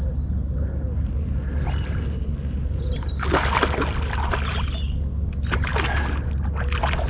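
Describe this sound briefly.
Fly line being slowly stripped in by hand, with the rustle and scuff of line, basket and sleeve close to the microphone over a steady low rumble.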